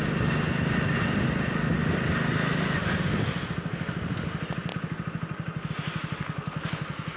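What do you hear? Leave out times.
Motorcycle engine running steadily while riding.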